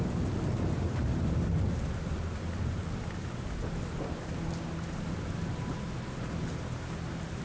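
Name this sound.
thunderstorm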